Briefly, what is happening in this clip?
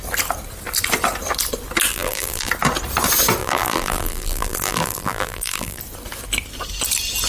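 A person eating close to the microphone: irregular crunching and chewing of food, mixed with small clinks of cutlery and dishes.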